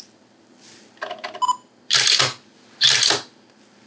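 DSLR camera taking a shot: a few faint clicks and a short beep, then two loud double clacks of the shutter and mirror about a second apart.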